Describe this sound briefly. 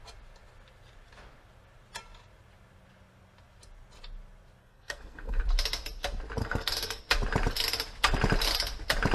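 Recoil starter of a Homelite Super XL Automatic chainsaw being pulled repeatedly: a few pulls, a short lull.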